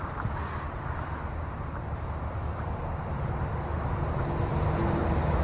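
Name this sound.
traffic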